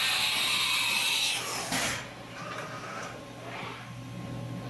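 Haas VF-2 CNC vertical mill's umbrella tool changer swapping a tool: a loud hiss of air blowing through the spindle while the tool is released, cut off just before two seconds in by a sharp clunk as the new tool is clamped. Quieter mechanical shuffling follows as the carousel moves back.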